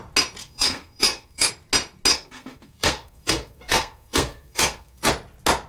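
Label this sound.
hammer on anvil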